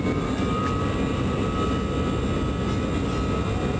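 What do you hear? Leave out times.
Airbus A320's twin turbofan engines heard from inside the cabin on the takeoff roll.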